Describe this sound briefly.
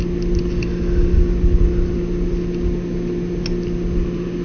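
A steady low electrical hum.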